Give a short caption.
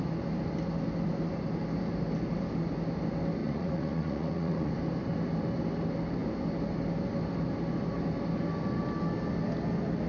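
Airbus A321 jet engines running at low ground power, heard inside the passenger cabin: a steady rumble with several engine whine tones that rise slightly and fall back in pitch.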